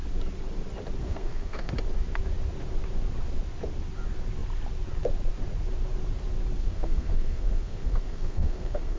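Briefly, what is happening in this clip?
Wind noise on the microphone and small waves lapping against a bass boat's hull, with a few scattered clicks and knocks.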